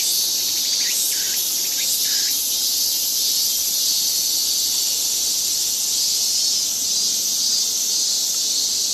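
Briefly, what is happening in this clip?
A chorus of cicadas buzzing steadily at a high pitch.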